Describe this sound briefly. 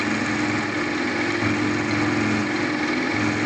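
A small milling machine spindle running steadily as a homemade hardened drill-rod gear cutter cuts helical teeth into a 12L14 leaded-steel gear blank, with a steady whine held throughout.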